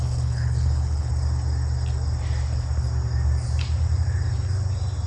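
Steady high-pitched buzzing of late-summer woodland insects, over a steady low rumble on the microphone, with a few faint clicks.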